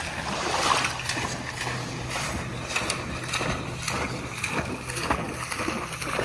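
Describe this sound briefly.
Water splashing and sloshing as a retriever runs out through shallow floodwater on a retrieve, a busy, irregular run of splashes.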